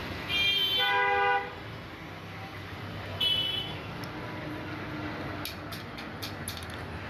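A vehicle horn honks once for about a second, then gives a short second toot about two seconds later, over a steady low background rumble. A series of light clicks follows near the end.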